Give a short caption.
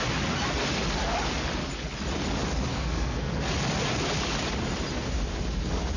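Film sound of an explosion and the fire after it.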